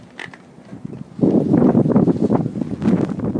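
Basset hound sniffing and snuffling at the grass with her nose close to the microphone, a loud run of quick irregular sniffs starting about a second in.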